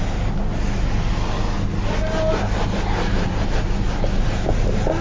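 Whiteboard duster rubbing across a whiteboard, erasing writing in short wiping strokes that grow busier about two seconds in, over a low steady hum.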